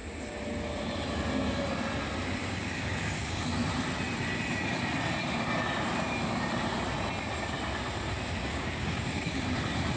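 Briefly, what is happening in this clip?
Express passenger train hauled by a WAP-7 electric locomotive passing at speed.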